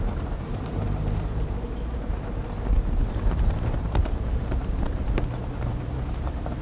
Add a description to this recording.
Wind and Banner, In front of the temple, Next to the pier, Zoom H6+Rode NT4